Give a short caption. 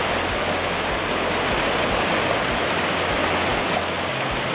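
Rushing stream water pouring over rocks and shallow riffles: a steady, even hiss.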